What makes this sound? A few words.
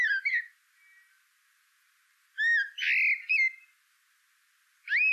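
bird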